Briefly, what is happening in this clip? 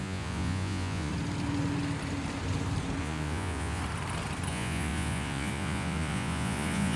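Motorcycle engines running steadily.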